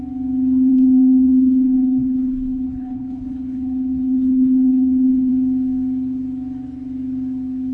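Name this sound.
crystal singing bowl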